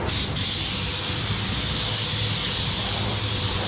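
Gravity-feed paint spray gun hissing as compressed air atomises paint onto a car body panel, switched on about a third of a second in and held steady, over a steady low hum.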